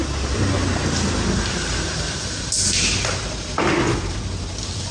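Used engine oil dripping from a homemade sawdust-and-sand filter into a plastic cup, with a couple of short drip sounds about halfway through over a steady low hum.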